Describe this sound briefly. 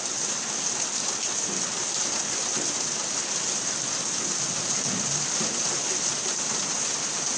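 Steady rain falling, with scattered ticks of drops striking a surface and a constant high-pitched hiss over it.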